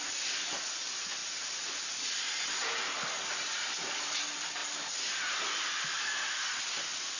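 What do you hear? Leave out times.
GN 3021C thermoforming machine running in production: a loud, steady hiss of air with a high-pitched whine over it and a few short squeaks.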